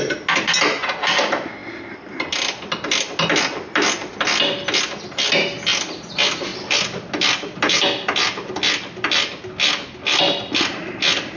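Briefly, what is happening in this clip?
Ratchet wrench clicking as bolts are tightened.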